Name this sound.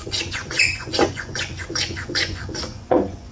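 hand plane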